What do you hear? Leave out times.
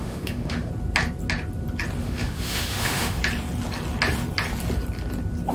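A baby chewing a spoonful of food.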